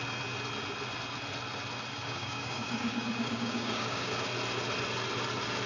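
Benchtop mini lathe running with a steady motor whine and hum while the tool takes a light cut on aluminium stock, with a brief warbling buzz about two and a half seconds in.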